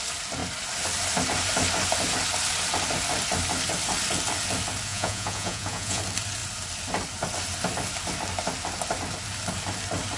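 Onion paste sizzling in hot oil in a kadhai while a spatula stirs and scrapes it continuously, with scattered small scrapes and clicks over an even hiss. This is the frying (bhuna) stage, cooked until the oil starts to separate.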